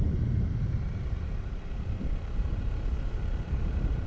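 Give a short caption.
Motorcycle riding along a road: a steady low rumble of engine and road noise.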